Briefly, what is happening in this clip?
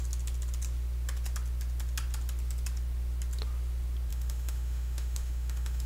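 Typing on a computer keyboard: irregular runs of key clicks, over a steady low hum.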